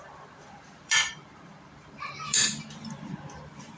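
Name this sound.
spoon and dishes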